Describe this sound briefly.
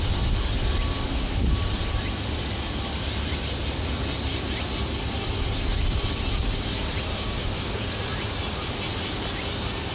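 Outdoor ambience.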